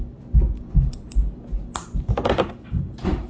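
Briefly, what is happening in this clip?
Plastic Lego bricks clicking and rattling as they are handled and snapped together.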